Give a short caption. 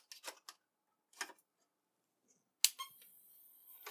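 Clicks and knocks as a 5.25-inch floppy disk is handled into the Apple III's disk drive.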